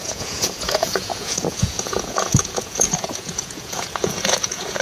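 A dog gnawing a corn cob: irregular soft crunches and clicks of teeth on the cob and kernels.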